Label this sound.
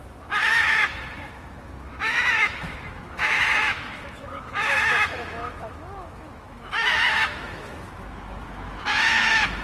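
macaw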